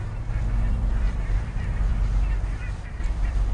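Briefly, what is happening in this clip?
Many short, faint bird calls repeating over a steady low wind rumble on the microphone.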